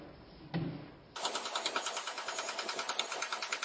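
Forging blows on a white-hot damascus steel billet: two heavy low thuds about three-quarters of a second apart. About one and a half seconds in, the sound changes to a fast, even rattle of rapid strikes with a thin high whine.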